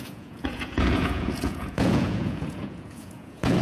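Aerial firework shells bursting: three loud booms roughly a second apart, with a smaller pop before the first, each trailing off in a rolling echo.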